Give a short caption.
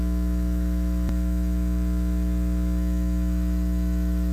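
Steady electrical mains hum, a low buzzing tone with its overtones.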